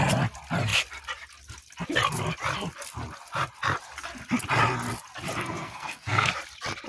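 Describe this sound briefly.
Dogs making short, irregular vocal sounds while they jostle and mouth at one another in rough play.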